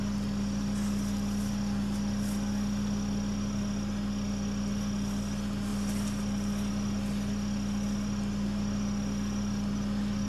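Insects trilling in a high, thin, continuous tone that breaks off briefly a few times, over a steady low hum.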